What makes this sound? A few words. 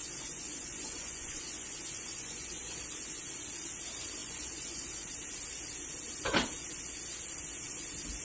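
kitchen handling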